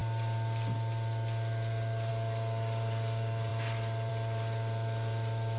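Steady low electrical hum with several fainter steady tones above it, and a couple of faint knocks.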